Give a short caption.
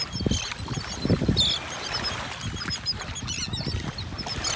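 A resting flock of terns and gulls calling: many short, high calls overlapping throughout.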